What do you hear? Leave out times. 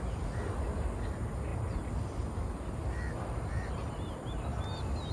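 Steady low outdoor rumble with birds calling now and then.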